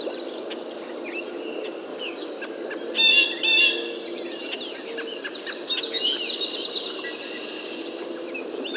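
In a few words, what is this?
songbird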